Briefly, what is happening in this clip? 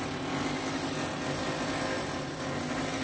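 A small motorised machine running steadily, with a constant mechanical drone.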